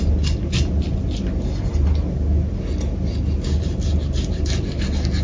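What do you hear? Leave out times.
A knife blade slicing along a raw mackerel fillet on a plastic cutting board, cutting away the bones.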